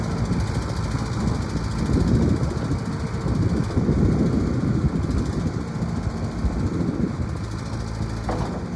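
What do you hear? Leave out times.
John Deere 410D backhoe's diesel engine running while the backhoe boom is worked on its hydraulics.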